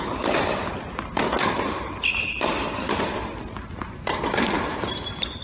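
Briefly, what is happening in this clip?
Tennis rally on an indoor hard court.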